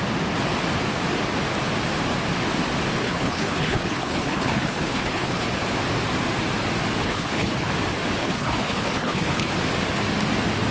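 Steady rush of river water pouring and foaming over rapids, an even roar that does not change.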